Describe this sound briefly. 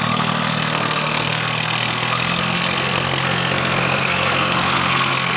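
Farm tractor's diesel engine running steadily as it ploughs through a flooded, muddy paddy field.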